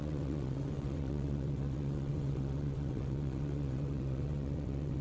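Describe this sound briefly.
Helicopter in flight, heard from inside the cabin: loud, steady engine and rotor noise with a strong low hum.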